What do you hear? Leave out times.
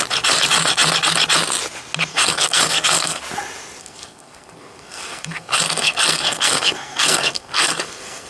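Ferrocerium rod struck with the filed-sharp spine of a Mora Robust knife, striking sparks to light a fatwood feather stick.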